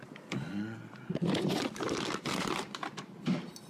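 Clear plastic bag crinkling in bursts as an AR-15 stripped lower receiver is pulled out of it. The crinkling is loudest from about one and a half seconds in until nearly three seconds, with one more short rustle near the end.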